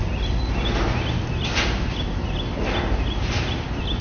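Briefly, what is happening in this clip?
Metal tent pipes clanging as they are handled: a few scattered clanks.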